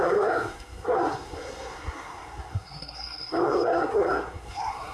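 A dog barking: one bark at the start, another about a second in, then two in quick succession near four seconds.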